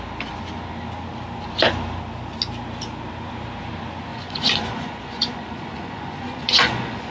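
A deck of tarot cards shuffled by hand: about seven short, soft clicks and slaps of cards against one another, spaced irregularly over an otherwise near-silent room.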